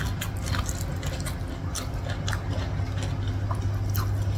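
A person chewing food close to the microphone, with scattered sharp wet mouth clicks and smacks, over a steady low hum.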